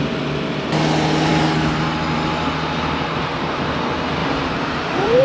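Toyota Land Cruiser Troopy's engine and road noise heard from inside the cab while driving, a steady low hum. About half a second in, the engine note becomes louder and slightly different. Near the end comes a brief rising-and-falling tone.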